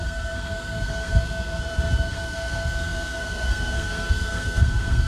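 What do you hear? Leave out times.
A steady whine holding two fixed pitches from the vehicle-mounted laser weapon system's equipment, over an uneven low rumble.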